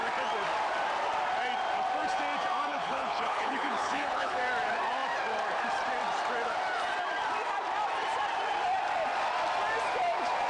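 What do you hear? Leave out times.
Loud, sustained cheering and shouting from a large crowd, many voices at once, celebrating the Falcon 9 first stage's successful landing on the droneship.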